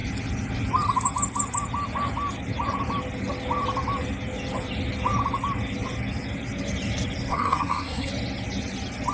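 A bird calling: a quick run of short notes about half a second in, then short two- or three-note calls every second or two, over a steady low hum.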